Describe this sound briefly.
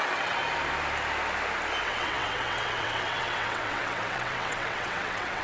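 Large crowd applauding and cheering, with whoops and shouts over dense clapping that rings in a reverberant stone church.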